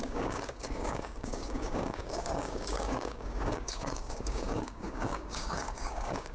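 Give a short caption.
A person biting and chewing chunks of refrozen freezer-frost ice.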